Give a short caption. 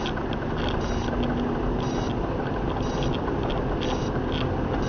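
Toyota 4x4 driving on a dirt road, heard from inside the cab: a steady engine drone and road rumble.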